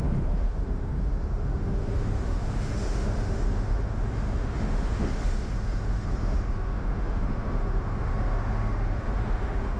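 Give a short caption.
Steady driving noise of a car on the road: a low rumble of tyres and engine hum, with no sharp events.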